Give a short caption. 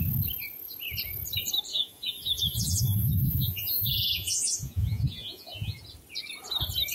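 Birds chirping and trilling in a prairie, many short calls one after another, with irregular low rumbles of wind gusting on the microphone.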